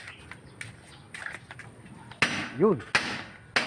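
Two loud hammer blows on metal, about a second and a half apart.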